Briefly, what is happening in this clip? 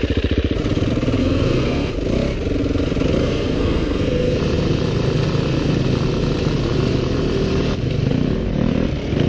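Off-road trail bike engine running under load, a Yamaha WR250F's for much of it.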